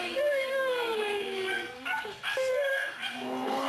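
Puppies whining and yipping while they play, including one long whine that slides down in pitch near the start, with shorter yips after it.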